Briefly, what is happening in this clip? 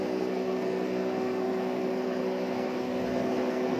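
Electric posho mill (hammer mill) running steadily while grinding maize and cassava into flour, a constant machine drone with a low hum.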